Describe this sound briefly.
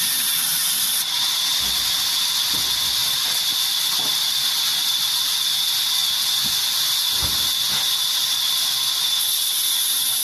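Large band saw cutting through a log: a steady high-pitched squeal from the blade over a hiss.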